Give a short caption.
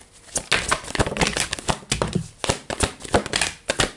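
A tarot deck being shuffled by hand: a quick, irregular run of card clicks and snaps, with cards falling out onto a wooden table and a few dull thuds.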